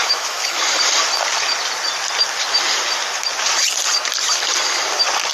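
Clicks and rustles of handling in grass and gravel as a landed sea bass and a measuring tape are laid out on the bank, over a steady outdoor hiss. A faint high pip repeats about three times a second through most of it.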